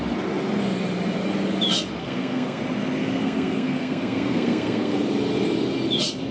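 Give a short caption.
Diesel engine of a fully loaded Hino 500 dump truck labouring at low speed, its revs rising and falling.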